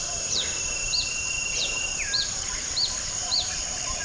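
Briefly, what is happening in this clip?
Steady rain falling on leaves and roofs, an even hiss.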